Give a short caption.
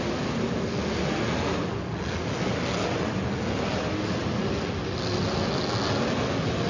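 Several demolition derby cars' engines running and revving together, swelling louder a few times.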